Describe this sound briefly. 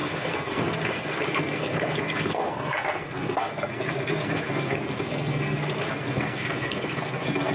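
Water from a kitchen tap running steadily into the sink and splashing as hands work under the stream.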